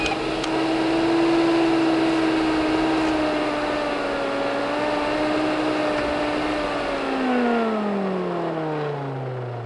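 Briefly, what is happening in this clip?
Sharp Twin Energy vacuum cleaner's motor running with a steady whine.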